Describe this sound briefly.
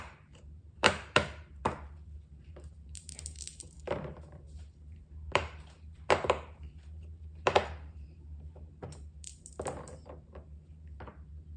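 Silicone pop-it bubbles pressed down one after another by a finger, each giving a short, sharp pop, in irregular runs of two to five with short pauses between.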